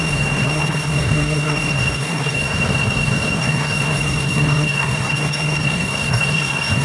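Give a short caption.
Cessna 172E Skyhawk's six-cylinder Continental engine and propeller droning steadily in flight.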